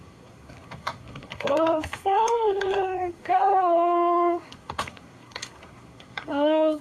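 A boy's voice singing short wordless phrases in held, stepped notes, about one and a half seconds in and again near the end, over scattered clicks of typing on a computer keyboard.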